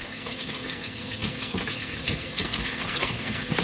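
Kitchen tap running steadily into a plastic bowl in a stainless-steel sink, while a stiff-bristled dish brush scrubs the Ninja food processor's blade assembly in the water, making small irregular scrapes and clicks.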